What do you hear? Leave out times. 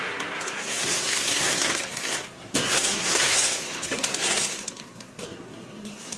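Hard berlingot boiled sweets clattering and scraping against stainless steel as they are tipped and stirred by hand, with many sharp separate clicks of sweets striking the metal.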